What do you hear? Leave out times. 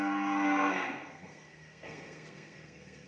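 Cattle mooing.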